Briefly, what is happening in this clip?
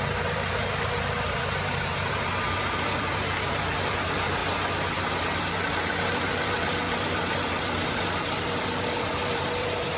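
Mitsubishi Canter truck's diesel engine idling steadily with the newly fitted air conditioning running.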